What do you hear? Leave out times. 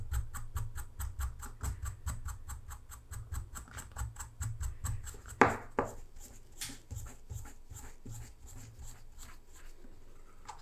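Steel wool rubbed in quick back-and-forth strokes over a stained wooden awl handle, a fast scratchy rasping.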